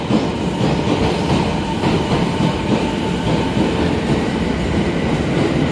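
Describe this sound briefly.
Odakyu 3000 series electric commuter train pulling out of the station and running past along the platform, the whine of its motors rising in pitch as it gathers speed.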